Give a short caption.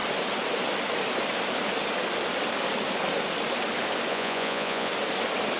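A small woodland waterfall and the shallow stream below it running over rocks: a steady, even rush of water that neither rises nor falls.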